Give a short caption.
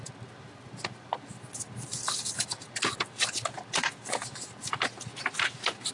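Plastic wrapping crinkling and a manila envelope rustling as they are handled.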